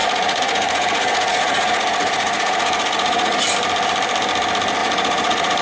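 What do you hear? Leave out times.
Super 8 film projector running: the steady mechanical whir and rattle of its motor and film-advance mechanism.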